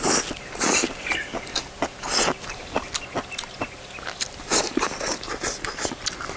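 Slurping and chewing of stir-fried rice noodles, close to a lapel microphone: several drawn-in slurps, with quick wet smacks and clicks of chewing between them.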